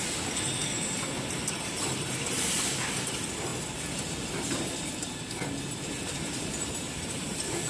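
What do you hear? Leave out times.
XY-503IZ individual toilet and kitchen roll wrapping machine running at speed, a steady mechanical rattle and clatter of its conveyors and wrapping mechanism.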